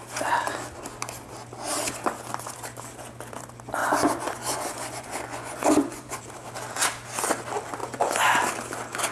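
Brown kraft paper wrapping being torn and crinkled off a cardboard shipping box, with the box handled and turned on the table: irregular rustling and ripping bursts with occasional sharp clicks and knocks.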